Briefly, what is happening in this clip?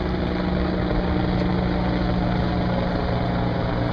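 A motorboat engine runs steadily with a low hum, over wind rumbling on the microphone and water noise.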